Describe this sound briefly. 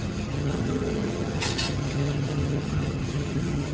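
Steady scraping of sanding on car body filler.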